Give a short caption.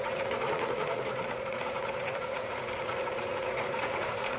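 Milling machine cutting a metal part flat, the spindle's steady whine over the rattle of the cutter taking chips.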